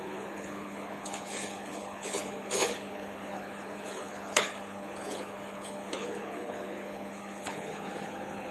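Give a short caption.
A steady electrical hum, with scattered sharp clicks and knocks of metal parts and tools being handled.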